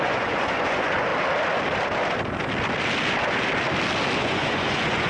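Wind buffeting the camera microphone: a steady, loud rush of noise.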